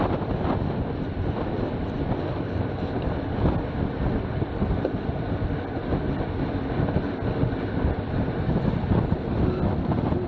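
Wind buffeting the microphone of a bicycle-mounted action camera at about 25 to 29 mph: a loud, steady rushing with a heavy low rumble.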